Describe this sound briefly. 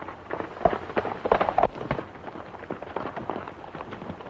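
Hoofbeats of a galloping horse.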